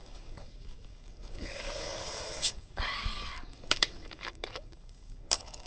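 Plastic bottle of carbonated Coke Zero being twisted open: a hiss of escaping gas lasting about a second, a sharp click, then a second, shorter hiss. A few sharp clicks from handling the bottle follow.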